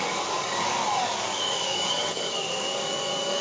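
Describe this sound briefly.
Kirby Legend II upright vacuum running at full power, its motor and brush roll giving a loud, steady whine.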